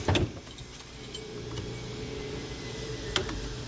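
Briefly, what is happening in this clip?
Scattered sharp clicks and knocks as a scrapper works at the back of a dumped fridge, cutting off its mains cord with hand cutters, over a steady low hum.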